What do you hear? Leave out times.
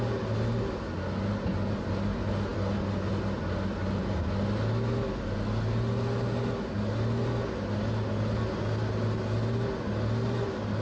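Heavy diesel dump truck engine running at raised revs while tipping its load of dirt, with a wavering beat.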